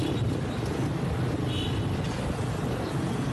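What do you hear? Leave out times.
A motor vehicle engine running steadily with road and wind noise while riding along a town street in traffic.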